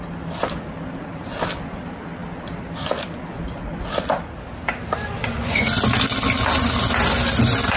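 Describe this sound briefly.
Chef's knife chopping a potato into cubes on a wooden cutting board.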